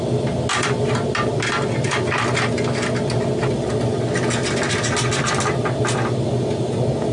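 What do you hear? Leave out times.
Metal parts being handled and fitted: scattered clanks, knocks and rattles as an aluminium radiator and its bracket are set in place.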